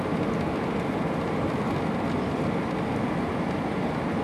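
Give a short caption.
Steady rush of engine and airflow noise inside the cabin of an Airbus A320 airliner on final approach, heard from a window seat behind the wing.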